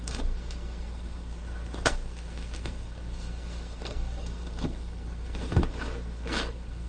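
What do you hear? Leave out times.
Plastic shrink wrap being torn and peeled off a hockey card box: scattered crinkles and sharp little crackles over a steady low hum.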